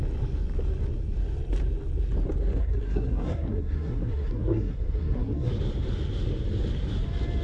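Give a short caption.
Steady heavy wind rumble on the microphone of a camera riding on a cyclocross bike at race pace, with scattered clicks and knocks over rough ground.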